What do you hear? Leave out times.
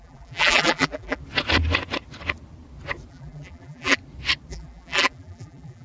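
Lego Technic plastic parts (beams, pins and gears) clicking and knocking as hands handle them and press them together or pull them apart. The sharp clicks come irregularly.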